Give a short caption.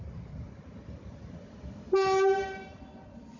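ED4M electric multiple unit rolling into the platform with a low, steady rumble.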